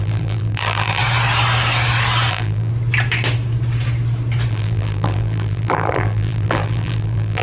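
Canola oil cooking spray hissing into a nonstick frying pan in one burst of about two seconds. A few light knocks and clicks follow as the can is handled and set down and the electric stove's knob is turned, over a steady low hum.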